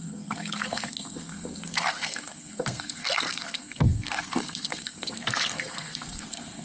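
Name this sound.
kayak paddle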